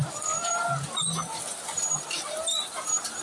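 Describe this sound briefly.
A flock of caged white laying hens clucking and calling, with short rising and falling calls and scattered sharp clicks.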